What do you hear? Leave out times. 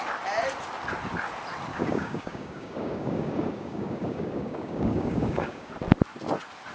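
Dogs vocalizing as they play.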